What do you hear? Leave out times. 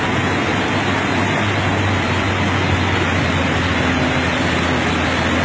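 A motor vehicle's engine running steadily under a loud, even rushing noise.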